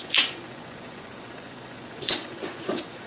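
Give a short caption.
Paper handling on a planner page: a few sharp clicks and taps.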